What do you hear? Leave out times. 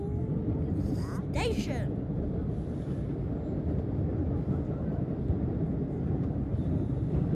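MBTA Red Line subway train running through a tunnel, heard from inside the car: a steady low rumble of wheels on rail.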